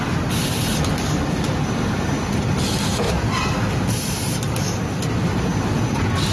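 Automatic rigid box tray positioning and folding machine running with a steady mechanical rumble. Short hisses come about every second and a half, and there is one sharp click about three seconds in.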